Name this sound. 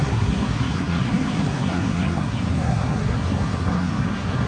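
road traffic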